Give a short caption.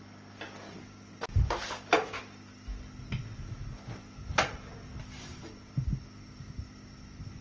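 Roti-making sounds.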